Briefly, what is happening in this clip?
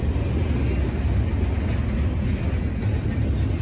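Double-stack intermodal container freight train rolling past, a steady rumble of steel wheels on rail with a few brief high-pitched squeals.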